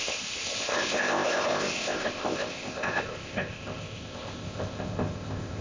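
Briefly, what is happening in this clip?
Prosecco hitting a hot stainless-steel sauté pan with shallots, sizzling and hissing loudly as it deglazes the pan, the sizzle slowly dying down.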